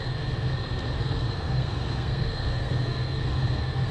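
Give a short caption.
Steady mechanical drone of rooftop HVAC equipment running: a low hum under fan noise, with a thin, even high-pitched whine on top.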